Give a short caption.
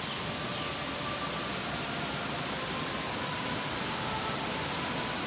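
Steady, even rushing hiss, with faint held tones at changing pitch above it.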